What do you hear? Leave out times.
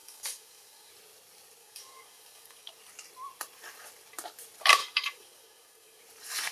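Scattered soft rustles and clicks from macaques shifting about in grass and dry leaf litter.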